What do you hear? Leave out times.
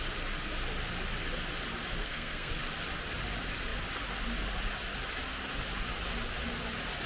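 Steady rushing outdoor noise.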